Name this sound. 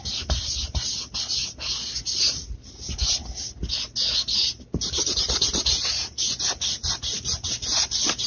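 colouring on paper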